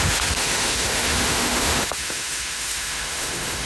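Small hailstones falling and pattering steadily on paving, with scattered sharp ticks of individual stones striking; slightly quieter about two seconds in.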